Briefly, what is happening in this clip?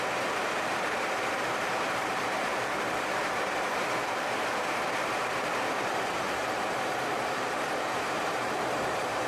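Steady rushing noise inside an F/A-18 Hornet fighter's cockpit in flight: air rushing past the canopy mixed with the drone of the jet's two turbofan engines. A faint high whine holds steady throughout.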